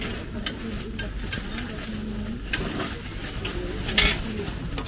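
Bags crinkling and rustling as they are handled: a run of short crackles with a louder crinkle about four seconds in.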